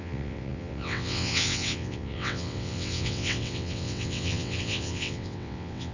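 A yellow plastic tap at a wudu station is opened, and water runs out in a stream and splashes below. The rush of water starts about a second in, is loudest just after, then runs on more evenly.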